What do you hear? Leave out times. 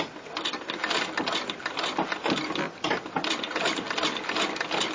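Singer 15K treadle sewing machine stitching through a sock held in a stocking darner.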